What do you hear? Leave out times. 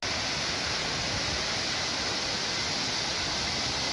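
A waterfall pouring down over rocks: a steady, even rush of falling water.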